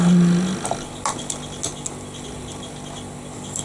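A short hummed note from a woman's voice, then a few faint, sharp clicks and taps as makeup brushes are picked up and handled.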